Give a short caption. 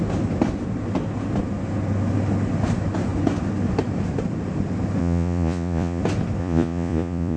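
Class 55 Deltic diesel locomotive on the move: the steady low drone of its Napier Deltic engines, with the wheels clicking irregularly over rail joints.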